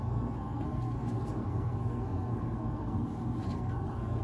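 Steady low room hum with a few faint light clicks.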